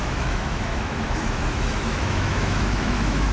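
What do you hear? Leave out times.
Street traffic: a truck and cars driving past, with a low engine rumble over a steady wash of road noise.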